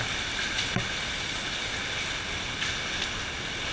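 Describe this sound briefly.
Steady rushing of a cave stream's water over rocks.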